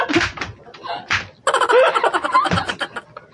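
People laughing and giggling in short bursts, with a longer run of quick, pulsing laughter near the middle.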